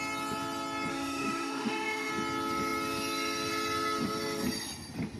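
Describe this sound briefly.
EMD F7 diesel locomotive's multi-note air horn blowing a long blast, a short one and another long one, over the steady rumble and clatter of freight car wheels rolling past on the rails. After the horn stops, the wheel noise carries on, with some high wheel squeal.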